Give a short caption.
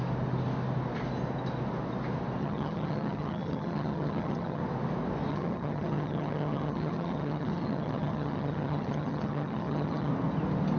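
Steady outdoor background noise, an even low hum and hiss.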